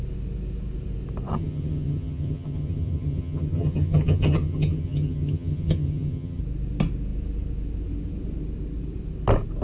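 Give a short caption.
Aluminium crankcase halves of a 1985 Kawasaki KX125 two-stroke engine being worked apart by hand and lifted off.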